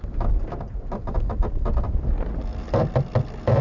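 Sailing catamaran's cockpit winch clicking as a line is worked around it, with a louder burst that has a low hum near the end, over wind and water noise.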